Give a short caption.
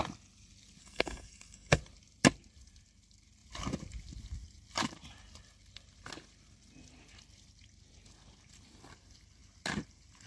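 Wood being chopped.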